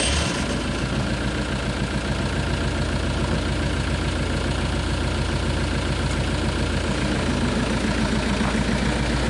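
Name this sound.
van engine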